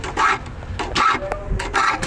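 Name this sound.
saw file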